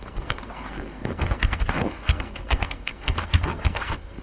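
Typing on a computer keyboard: a quick run of key clicks that stops a little before the end.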